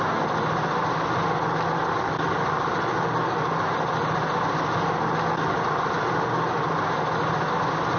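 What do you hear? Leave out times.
A motor-driven clay extruder (pug mill) running steadily as wet clay is fed through it, giving an even mechanical drone at one unchanging pitch.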